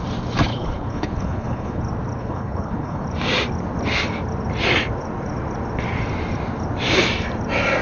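Crickets chirping steadily in a faint, even pulse, with several short hissing sounds scattered through the second half.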